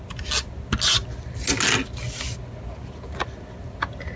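Tape runner drawn across the back of a paper panel in several short strokes, the loudest just under two seconds in, with light paper handling and a few faint clicks.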